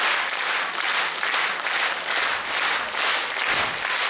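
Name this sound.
audience applause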